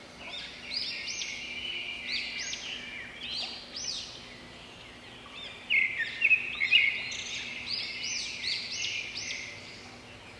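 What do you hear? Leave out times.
Small birds chirping and singing.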